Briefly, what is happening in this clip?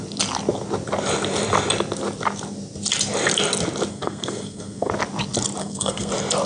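Close-miked eating sounds of rice and curry being eaten by hand: wet chewing with irregular small mouth clicks and snaps, and soft squishing as fingers mix rice on a steel plate. A faint steady hum runs underneath.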